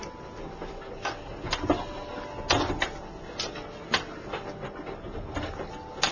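A German Shorthaired Pointer's claws tapping and scratching at a running washing machine: about a dozen irregular sharp clicks over the machine's faint steady whine.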